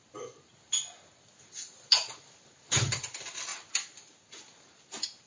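Scattered sharp clicks and light knocks of hands handling the Marui M9 AEP pistol's frame and small parts, with a louder clattering knock about three seconds in.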